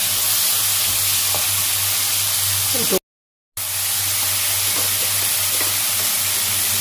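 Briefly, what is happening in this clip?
Long beans and mixed vegetables sizzling in hot oil in a wok, a steady frying hiss, as they are stirred with a wooden spatula.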